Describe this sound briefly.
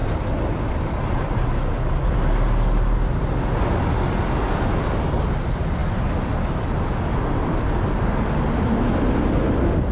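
City road traffic heard while driving: a steady rumble of engine and tyre noise.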